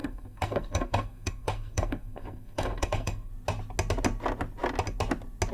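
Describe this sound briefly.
A steel-and-bakelite telegraph straight key being keyed by hand in Morse code: sharp clicks in quick, irregular groups with short pauses between them as the lever's contacts close and open.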